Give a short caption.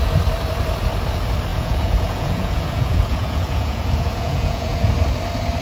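2018 Chevrolet Silverado 3500 heavy-duty pickup's engine idling steadily.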